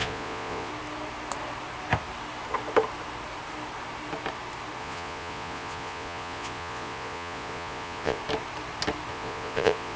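Small plastic Lego pieces clicking and tapping as fingers handle them and press them together, a dozen or so sharp little clicks, often in pairs, with gaps of silence between; the loudest come about three seconds in and just before the end.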